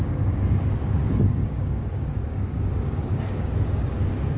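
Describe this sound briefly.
Steady engine drone and road noise of a moving songthaew (pickup-truck baht bus), heard from its open rear with traffic following close behind.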